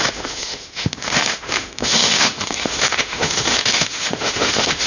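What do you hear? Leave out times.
Brown kraft paper wrapping on a parcel being cut with scissors and torn open by hand, crinkling and rustling irregularly.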